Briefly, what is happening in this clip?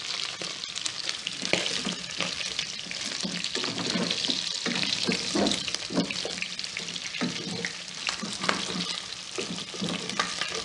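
Pork pieces frying in their own rendered fat in a pot, with a steady sizzle. A wooden spoon scrapes and knocks against the pot again and again as the meat is stirred.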